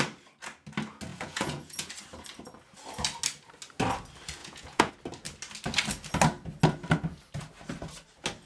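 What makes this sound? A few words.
cardboard tube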